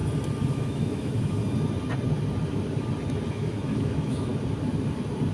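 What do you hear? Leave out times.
Cabin noise of a high-wing turboprop airliner in flight: a steady, even drone of engines and airflow, with a faint steady whine above it.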